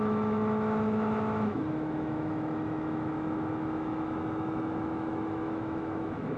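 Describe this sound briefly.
Chevrolet Corvette C8 Z06's 5.5-litre flat-plane-crank LT6 V8 pulling at high revs in third gear, its note rising slightly.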